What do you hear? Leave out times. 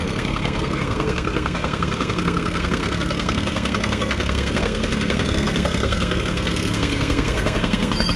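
Diesel engines of a roadworks excavator and tipper truck running steadily at close range, with some clattering from the works.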